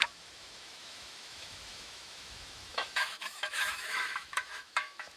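Metal tongs scraping and clinking against a metal griddle as a bhakri flatbread is worked on it over a wood fire: a single sharp tap just after the start, then a busy run of scrapes and clinks about three seconds in, lasting about two seconds.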